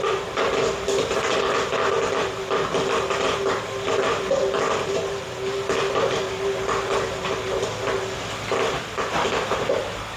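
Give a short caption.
Popcorn machine at work: the 12-volt stirrer motor in the metal popping pot hums steadily while corn pops and kernels clatter against the pot.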